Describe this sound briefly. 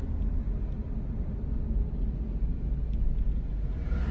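Car driving on a paved road, heard from inside the cabin: a steady low rumble of engine and tyres.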